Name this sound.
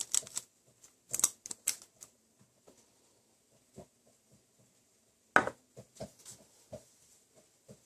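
sticky tape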